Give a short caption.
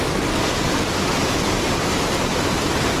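Steady rush of a small waterfall and the fast stream water swirling around it, heard from right at the water's surface.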